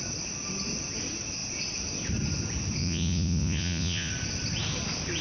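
Rainforest insects droning steadily at a high pitch. In the second half, birds give four calls in two pairs, each sweeping down in pitch. A low rumble runs through the middle.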